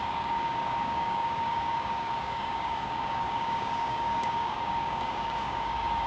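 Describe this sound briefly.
Steady rushing hiss of an air blower with a single high whine held through it.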